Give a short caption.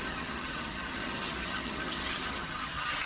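Husqvarna T542i battery top-handle chainsaw cutting into a poplar limb.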